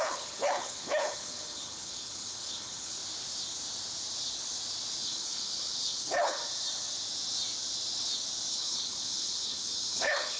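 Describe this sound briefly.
Beagle barking in quick runs of three to five sharp barks, with single barks in between, over a steady high chorus of insects.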